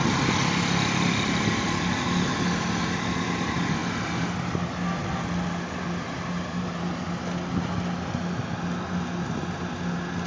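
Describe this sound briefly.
A car on the move.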